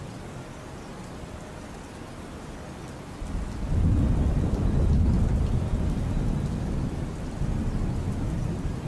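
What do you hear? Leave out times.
Steady rain with thunder.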